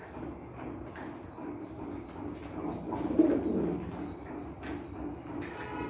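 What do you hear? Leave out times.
Pigeon squabs begging while an adult pigeon feeds them beak-to-beak.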